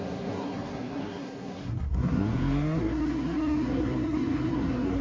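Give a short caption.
Car engine held at high revs during a burnout, the revs rising and dipping over and over against the noise of spinning tyres.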